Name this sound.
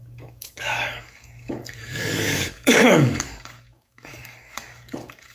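cough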